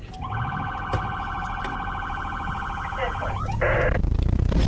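Police cruiser siren switched on, sounding a rapid warbling wail for about three seconds, then a short harsher blast. Near the end the cruiser's engine picks up as it accelerates after the fleeing pickup.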